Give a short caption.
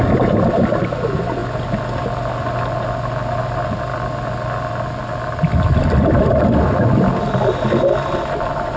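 Battery-powered electric pool vacuum running in the water: a steady motor hum.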